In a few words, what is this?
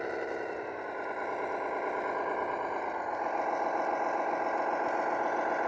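RC truck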